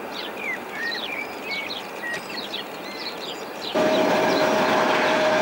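Small birds chirp faintly, many short quick calls, for about four seconds. Then, suddenly and much louder, a jet airliner (the Airbus A350-900) is heard running close by: a steady whine over a rushing noise.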